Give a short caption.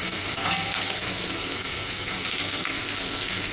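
Whole spices and cashews frying gently in hot ghee in a kadai.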